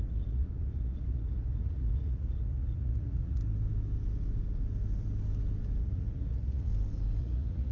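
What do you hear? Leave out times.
Car driving along at a steady pace: an even, low road-and-engine rumble with no marked changes.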